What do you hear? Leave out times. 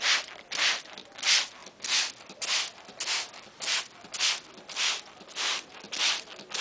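Hand-held spray bottle misting a pet parrot.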